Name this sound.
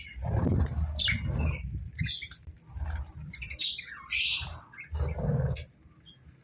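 budgerigar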